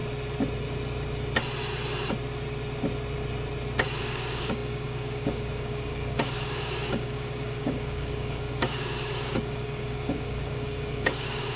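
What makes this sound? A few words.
hum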